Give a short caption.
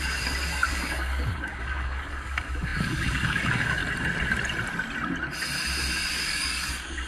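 Scuba diver breathing underwater through a regulator.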